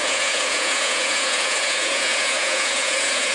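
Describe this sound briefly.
Electric multiple-unit passenger train running past close alongside the platform.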